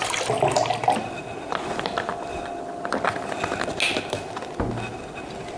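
Apple juice pouring from a carton into a measuring jug, then light clicks and taps as the carton and jug are handled, the sharpest click about three and a half seconds in.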